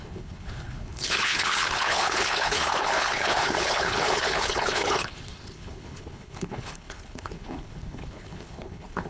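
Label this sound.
pouring water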